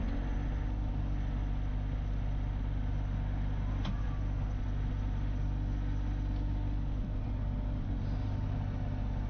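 Bobcat E42 mini excavator's diesel engine running steadily, heard from inside the cab while the boom and bucket work. There is a single sharp click about three and a half seconds in.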